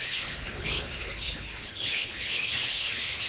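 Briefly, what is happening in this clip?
A flock of budgerigars chattering and warbling continuously, many birds calling over one another.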